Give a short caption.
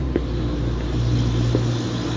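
Street traffic rumble.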